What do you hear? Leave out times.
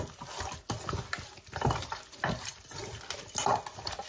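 Gloved hands mixing chopped raw pork back ribs in a wet marinade in a stainless steel bowl: irregular wet squelches and slaps as the meat pieces are turned over.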